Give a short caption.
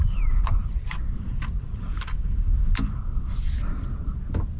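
A series of sharp clicks and taps from fishing tackle being handled while a soft-plastic bait is rigged, about six in all.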